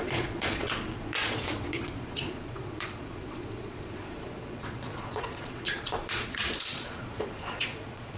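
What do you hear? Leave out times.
Close-miked boiled crawfish being peeled and eaten by hand: shells cracking and snapping in many short sharp clicks, with sucking and chewing.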